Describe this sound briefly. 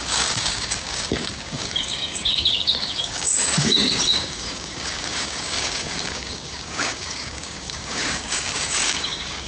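Songbirds singing in woodland.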